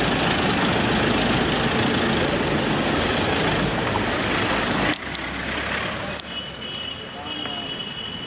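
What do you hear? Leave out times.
SUV engines running as the cars pull away, mixed with a crowd's overlapping voices.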